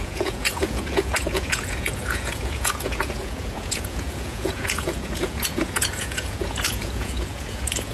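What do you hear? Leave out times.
Close-up chewing and biting of spicy pork skin and rice, with scattered sharp clicks and smacks. A steady low rumble runs underneath.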